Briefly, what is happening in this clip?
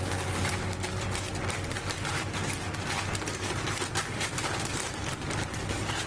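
A paper sheet rustling and crinkling as a long sheet of sweet bread is lifted and rolled up with it by hand, in a dense run of small crackles.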